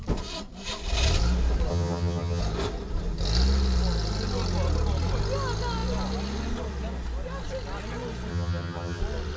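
A motor vehicle's engine running close by, building up about a second in, its pitch rising and falling before it eases off, with voices underneath.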